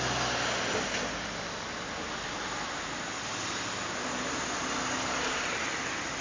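Steady road traffic noise from passing vehicles, with the low hum of an engine going by near the start and again about halfway through.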